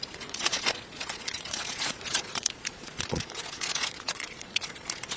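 Small clear plastic packaging bag crinkling and rustling as a fishing wobbler is unwrapped and handled, with light scattered ticks.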